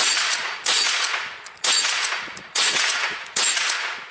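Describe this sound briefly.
Henry pump-action .22 LR rifle fired rapidly.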